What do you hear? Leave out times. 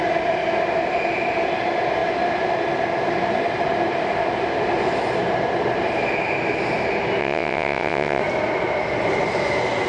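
Alstom Metropolis C830 metro train heard from inside the carriage while running: a steady loud rumble of wheels and running noise, with a whine from the electric traction motors.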